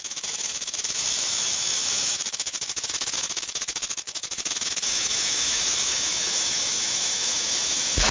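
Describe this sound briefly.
Rattlesnake shaking its tail rattle.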